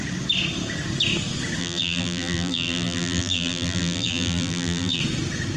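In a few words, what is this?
bird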